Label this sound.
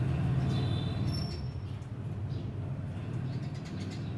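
vehicle engine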